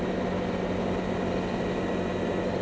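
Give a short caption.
CH-7 Kompress ultralight helicopter in flight, heard on board: its engine and rotor make a steady, unchanging drone with a strong low hum.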